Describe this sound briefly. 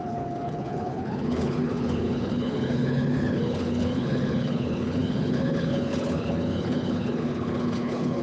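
Inside a moving Volvo B7TL double-decker bus: the engine and Voith transmission running, with whining tones that glide down.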